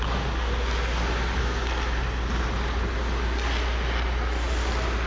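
Steady low rumble with an even hiss over it: the background noise of an indoor ice rink, with the play far away at the other end.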